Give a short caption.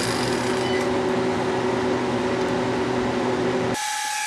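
Harvest Right freeze dryer and its vacuum pump running steadily in the drying cycle, a mechanical hum with a few steady tones.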